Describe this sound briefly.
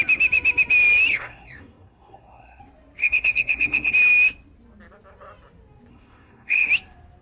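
Whistling.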